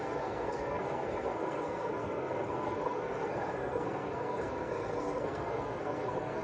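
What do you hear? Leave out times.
Steady hubbub of a crowded exhibition hall: many voices talking at once with no single clear speaker, the babble even in level throughout.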